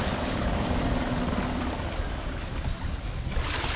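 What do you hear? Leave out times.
Small outboard motor on a fishing kayak running with a steady hum, mixed with wind and water rush.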